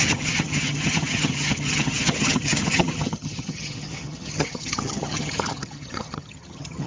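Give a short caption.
A largemouth bass is fought to the boat on a baitcasting reel, with rapid clicking and rustling from the reel and line. The hooked fish splashes at the surface beside the hull.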